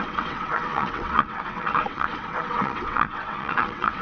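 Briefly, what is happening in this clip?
Water jets from a Siemens dishwasher's spray arms pelting the dishes, racks and camera inside the tub during the wash cycle: a steady rush of spraying and splashing water.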